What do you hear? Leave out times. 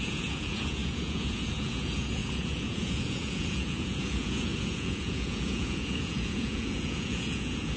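Container freight train rolling past close by.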